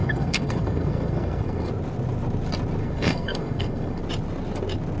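Chewing dry, crunchy cheese-coated instant noodles eaten raw: small crisp crunches and crackles at irregular intervals over a steady low background hum.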